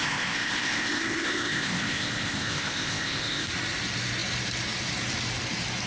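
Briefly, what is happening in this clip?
N scale model train running on its track.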